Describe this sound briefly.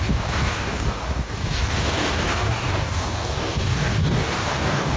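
Small sea waves breaking and washing up the sand at the shoreline, in surges.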